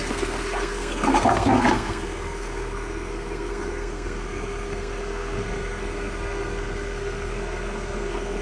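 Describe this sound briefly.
Toilet flushed by its handle.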